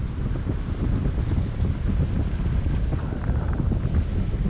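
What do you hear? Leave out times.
Wind buffeting the camera microphone as a tandem paraglider flies.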